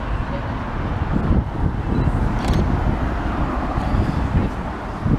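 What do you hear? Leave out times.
An emergency vehicle's siren wails in one slow rise and fall of pitch over street traffic noise.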